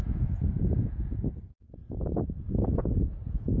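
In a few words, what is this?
wind noise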